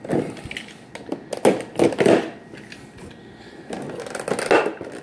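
Clear plastic blister packaging crackling and clicking as it is handled and pried open, with the loudest crackles about two seconds in and again near the end.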